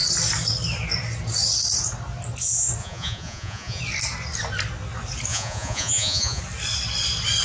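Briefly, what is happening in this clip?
Long-tailed macaques giving high-pitched squeals and falling squeaks.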